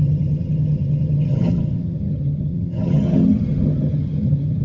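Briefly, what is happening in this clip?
A 2021 GMC Sierra's 5.3-litre V8 idles through a MagnaFlow cat-back dual exhaust with straight rear-exit pipes.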